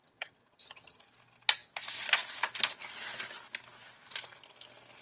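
Scissors snipping through a sheet of graph paper, with the paper rustling as it is turned between cuts; a sharp snip a little under one and a half seconds in is the loudest. The sound cuts off suddenly near the end.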